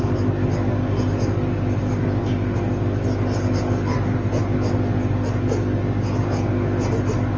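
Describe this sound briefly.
Graphite pencil scratching on drawing paper in many short, quick, irregular strokes while a small figure is sketched, over a steady low hum.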